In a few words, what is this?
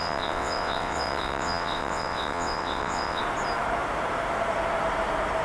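bird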